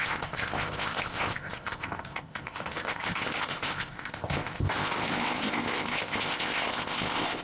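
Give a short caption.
Clear plastic bag crinkling as a stack of plastic model-kit sprues is handled inside it and drawn out, with scattered light clicks of the hard plastic sprues knocking together.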